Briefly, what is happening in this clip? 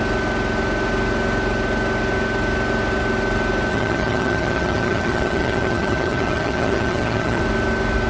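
J34 turbojet being spun over in a start attempt on low fuel pressure and diesel fuel, with the small gasoline engine on the stand running: a steady mechanical drone with a high whine held at one pitch.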